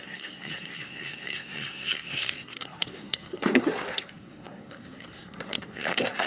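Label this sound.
fishing reel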